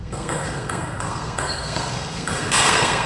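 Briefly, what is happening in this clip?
Table tennis ball clicking sharply off paddles and the table in a rally.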